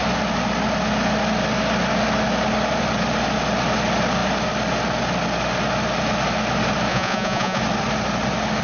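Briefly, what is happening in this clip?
Sakpattana KM-AMT corn combine harvester running steadily as it cuts standing corn: engine and harvesting machinery at a constant pitch.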